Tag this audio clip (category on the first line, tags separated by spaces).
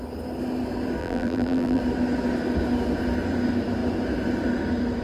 Sound effects > Vehicles
city public-transport tram